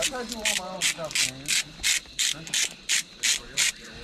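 Hand-twisted spice grinder grinding seasoning onto a raw steak: short crunching, ratchet-like strokes at about three a second.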